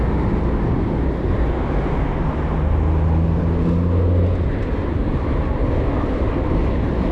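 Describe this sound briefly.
Wind rushing over the microphone of a riding cyclist's camera, with city road traffic around.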